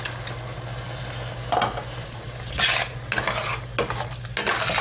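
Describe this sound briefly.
Liver masala sizzling steadily in a stainless steel pan, over a steady low hum.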